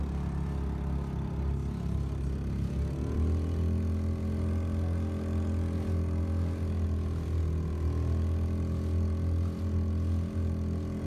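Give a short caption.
Honda 2.3 hp single-cylinder four-stroke outboard motor running steadily while pushing a kayak.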